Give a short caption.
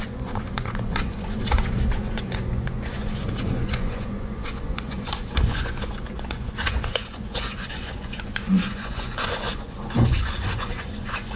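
Small cardboard box being handled and opened by hand.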